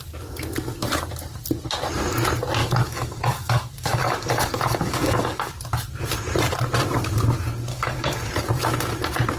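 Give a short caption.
Crinkling and rustling of an MRE entrée's foil retort pouch as a spoon scrapes the food out of it, in irregular clusters with short pauses.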